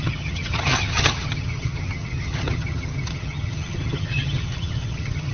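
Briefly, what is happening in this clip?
Hands digging through a loose heap of potting soil.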